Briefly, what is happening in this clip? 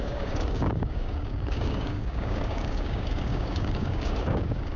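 Wind buffeting the microphone of a mountain bike being ridden along a wet trail. Under it runs the bike's rattling and a string of knocks as it goes over bumps.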